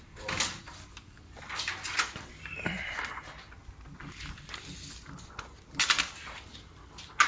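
Dark window-tint film rustling as it is handled against wet car glass, with several short hissing sprays from a trigger spray bottle. There is a quick run of sprays about five and a half seconds in and the loudest one near the end.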